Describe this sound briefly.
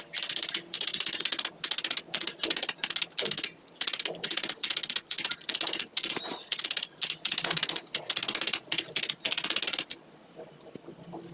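Felting needle stabbing wool into a foam pad.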